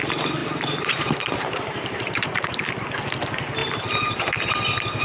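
Otter pup eating small fish pieces from a glass plate: scattered short wet clicks of chewing and lapping. A steady low rumble runs underneath.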